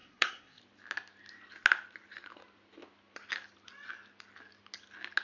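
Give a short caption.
Close-up chewing and biting of brittle baked clay pot pieces.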